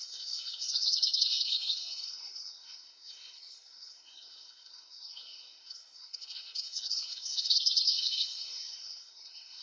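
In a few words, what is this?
bird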